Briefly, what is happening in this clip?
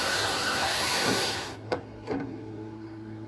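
Halverson 140 firewood processor working off a Cat 299 compact track loader.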